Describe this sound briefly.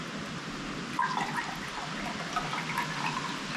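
Hot chicken bone broth being scooped into a glass canning jar: soft pouring and dripping.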